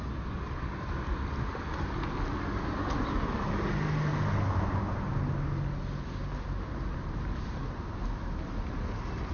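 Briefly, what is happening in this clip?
Road traffic.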